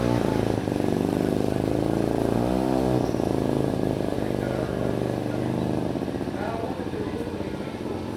Albarrada, Mompós, Bolívar, Colombia - Barco
Un planchón turístico pasa por el río. Unos niños en la rivera persiguen a un buitre herido.
Depresión Momposina, Bolívar, Colombia